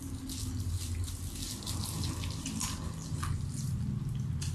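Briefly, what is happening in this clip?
Eating at a table: wet chewing and smacking with the crinkle and rustle of paper food wrappers being opened, heard as a string of soft clicks and crackles over a low steady hum.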